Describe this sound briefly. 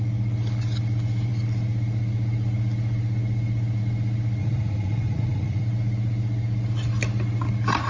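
A steady low machine hum sits under scattered sharp clicks and taps of thin wooden pieces being fitted together by hand.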